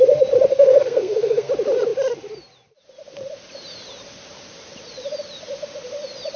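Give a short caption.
Black grouse males bubbling (rookooing) at a lek: a continuous low, warbling chorus.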